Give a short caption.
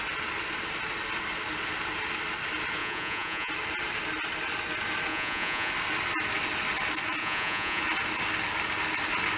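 Rose engine lathe's motorized high-speed cutter running and cutting an African blackwood workpiece.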